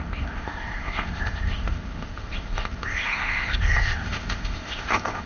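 A rooster crowing faintly, one call rising into a longer crow, with a single sharp click about four and a half seconds in.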